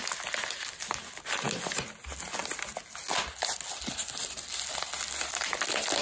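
Small padded paper envelope crinkling and crackling as gloved hands pull it open, with louder sharp crackles about three seconds in and again about five and a half seconds in.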